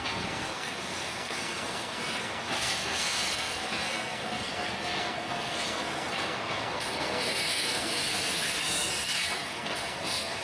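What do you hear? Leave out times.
Covered hopper cars of a grain train rolling past, wheels clicking steadily over the rail joints.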